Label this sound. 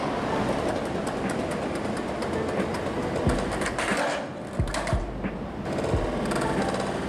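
skateboard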